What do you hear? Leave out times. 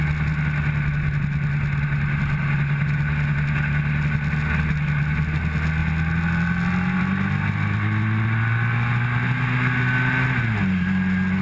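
Motorcycle engine running hard on a racetrack.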